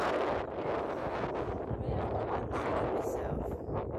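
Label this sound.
wind noise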